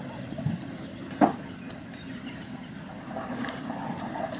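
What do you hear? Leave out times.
Insects chirping in a steady, rapid, evenly pulsed high trill.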